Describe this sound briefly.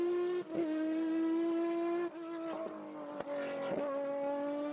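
Racing car engines at full throttle on a hillclimb, each rising in pitch and dropping sharply at gear changes.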